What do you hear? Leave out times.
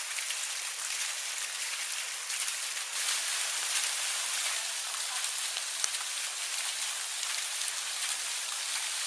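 Steady, dense crackling hiss, a fine patter that keeps on evenly without a break.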